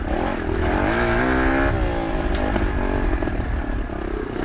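Kawasaki KLX110 pit bike's small single-cylinder four-stroke engine under way over rough dirt and rocks. It revs up about a second in, eases off near two seconds, then runs on steadily.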